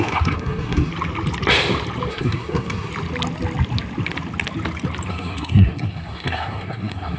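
Shallow sea water sloshing and splashing as a man wades waist-deep hauling a fishing net by hand, with small drips and trickles. A sharp splash comes about one and a half seconds in, and a low thump about five and a half seconds in.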